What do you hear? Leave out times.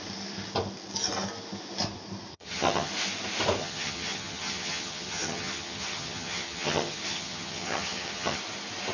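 Banana-flower florets sizzling in oil in a heavy-bottomed iron kadai, sautéing until they wilt, while a steel spoon stirs and scrapes them around the pan in irregular strokes.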